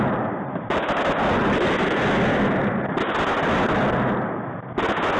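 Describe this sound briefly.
Rapid gunfire echoing in an indoor shooting range, the shots running together into a dense, loud clatter.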